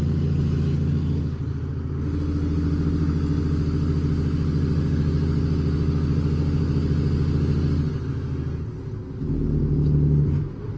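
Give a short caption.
Cummins ISX inline-six diesel of a fully loaded International ProStar dump truck pulling steadily, heard from inside the cab.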